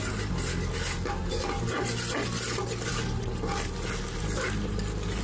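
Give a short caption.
Onion paste and ground spices sizzling as they fry in oil and ghee in a pan.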